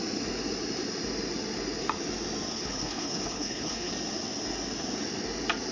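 SOTO ST-301 cartridge gas stove's wide ring burner burning at full flame: a loud, steady rush of burning gas, with a couple of faint clicks as the stove is handled.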